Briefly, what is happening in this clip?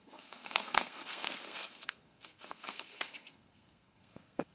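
Sheets of drawing paper rustling and sliding as they are handled, in several irregular bursts.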